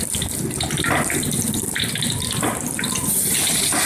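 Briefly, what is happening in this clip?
Flour-coated chicken pieces deep-frying in hot oil in a wok: a steady sizzle with fine crackling pops.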